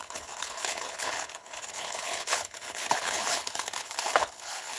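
Plastic packaging crinkling and crackling as it is unwrapped and handled, with a couple of sharper snaps.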